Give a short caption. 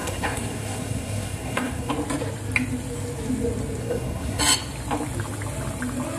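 Malpua frying gently in ghee in a steel pan, a low steady bubbling, while a steel slotted spoon stirs and spoons the hot ghee.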